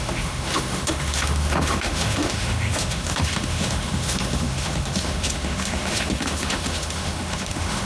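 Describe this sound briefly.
Goat kids feeding at a fodder manger: irregular snaps, rustles and clicks as green stalks are pulled and chewed, with occasional hoof knocks on the hard floor.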